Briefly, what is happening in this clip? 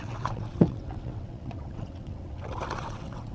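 A hooked barracuda splashing at the surface as it is brought in and netted beside the boat, over a steady low hum.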